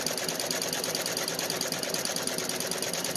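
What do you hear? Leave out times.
Feiyue multi-needle commercial embroidery machine running, its needle head stitching rapidly in a steady, even rhythm.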